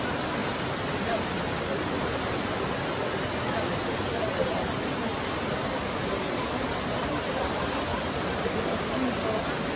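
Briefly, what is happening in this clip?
Floodwater from a flash flood rushing through streets: a steady, unbroken rush of churning muddy water, with faint voices underneath.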